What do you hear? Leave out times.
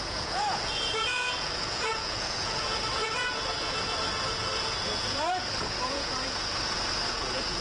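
Road vehicle running steadily on a mountain road, heard from on board.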